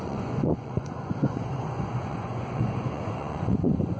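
Wind buffeting the microphone as a steady rumbling hiss, with a few brief, louder gusts, the strongest a little under a second in and again near the end.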